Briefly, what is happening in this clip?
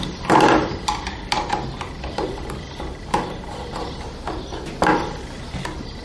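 Metal hand tape-binding tool and screwdriver clicking and knocking against a tabletop as the screws holding the tool's head are taken out.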